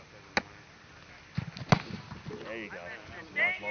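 A football being punted: one sharp, loud thwack of the foot striking the ball about two seconds in, with a fainter click about a second and a half before it.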